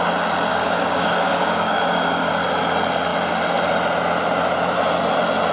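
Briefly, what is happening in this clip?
Fendt 936 Vario tractor's diesel engine running steadily under load as it pulls an eight-furrow reversible plough through the soil, growing a little louder as it comes closer.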